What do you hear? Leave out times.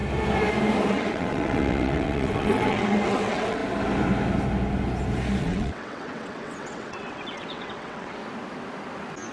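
Heavy seismic-survey trucks and a van driving past on a wet road.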